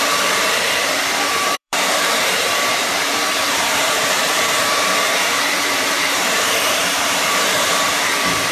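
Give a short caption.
Hand-held hair dryer blowing steadily, a constant rushing hiss with a faint steady whine, as it dries a wet dog's coat.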